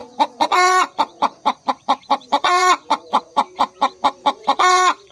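Chickens calling: a fast, even run of short clucking pulses, about seven a second, broken three times by a louder, harsher drawn-out call, about two seconds apart.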